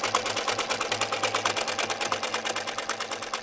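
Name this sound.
toy tractor motor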